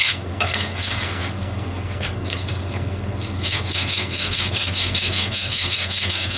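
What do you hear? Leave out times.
Steel blade of a large kitchen knife pushed back and forth on a whetstone.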